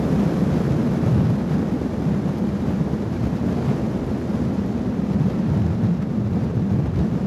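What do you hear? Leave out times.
Fagradalsfjall volcano's lava fountain surging up from the crater, heard as a loud, low, continuous rumble.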